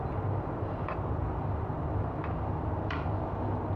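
Three light taps of a wooden spatula as fried rice is pressed into a bowl, the last the loudest, over a steady low hum.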